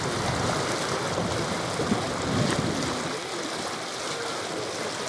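Tour riverboat under way: a steady wash of water along the hull over a low rumble, easing a little past halfway.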